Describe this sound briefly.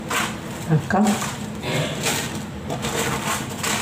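Soft stuffed batbout flatbreads being handled and pulled apart by hand: faint rustling and soft tearing of the bread.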